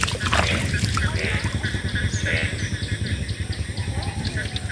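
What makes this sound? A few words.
animal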